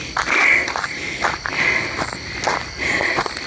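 Several faint footsteps crunching on unpaved dirt and gravel, irregularly spaced, a step every half second or so.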